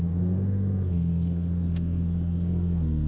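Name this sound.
car engine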